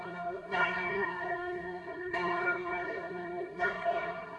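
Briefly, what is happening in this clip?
A large bronze church bell tuned to F3, cast by Achille Mazzola in 1928 and weighing about 689 kg, is swung alone in the Tyrolean style.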